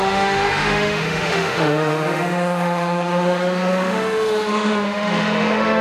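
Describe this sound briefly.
Cars driven hard past the trackside one after another, their engines revving up through the gears, the pitch climbing and breaking at each gear change and pass.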